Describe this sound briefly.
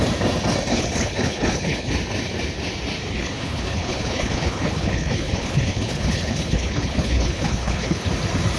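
Freight train of boxcars and tank cars rolling steadily past close by, its steel wheels clacking and rumbling on the rails without a break.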